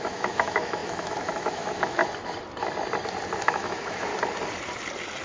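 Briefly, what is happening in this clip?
Homemade crab pot puller hauling rope over its sheave.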